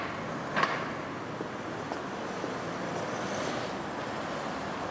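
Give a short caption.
Street traffic.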